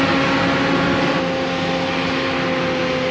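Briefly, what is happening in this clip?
Heavy farm machinery running steadily under load, a diesel drone with a pitched hum over mechanical noise.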